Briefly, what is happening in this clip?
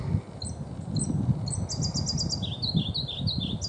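Songbirds singing: overlapping runs of quick, repeated high chirping notes, one phrase after another. Beneath them are low, irregular thuds of footsteps on the trail.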